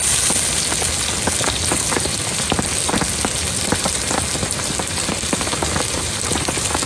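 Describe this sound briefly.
Seseri (chicken neck meat) sizzling on a black griddle pan over a portable gas stove.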